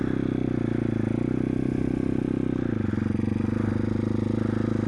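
YCF 150 SM pitbike's air-cooled single-cylinder engine running steadily at low revs in first gear while the clutch is slipped. The engine note shifts slightly about three seconds in.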